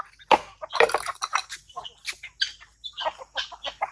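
Chickens clucking in short, scattered calls, with two sharp knocks about half a second in.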